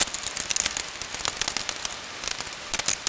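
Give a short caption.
Irregular sharp clicks and knocks of metal parts: a tractor starter motor's armature and end frame being handled and fitted back into the housing.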